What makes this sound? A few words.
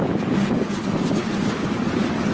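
train horn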